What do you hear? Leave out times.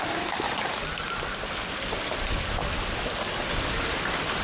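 Horses' hooves clip-clopping on a hard road surface, growing louder as they come nearer.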